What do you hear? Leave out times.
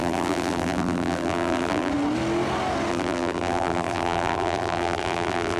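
Several pro race trucks' engines running at racing speed on a dirt oval, the engine pitch rising and falling as they power through the corners and down the straights.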